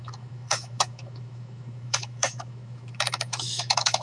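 Computer keyboard typing: a few scattered keystrokes, then a quick run of keys near the end. A steady low hum lies under it.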